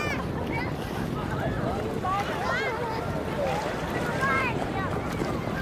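Wind buffeting the microphone over the wash of shallow sea water, with children's high-pitched calls and laughter breaking in at intervals.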